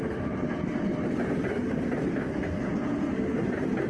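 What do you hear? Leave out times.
Electric commuter train passing close by, its wheels clattering over the rail joints in a steady loud rumble. A warning tone beeps repeatedly over it.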